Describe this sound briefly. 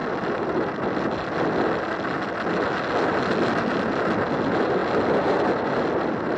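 Wind rushing over the microphone while riding an e-bike, a loud steady rush.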